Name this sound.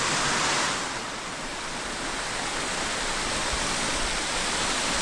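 rushing water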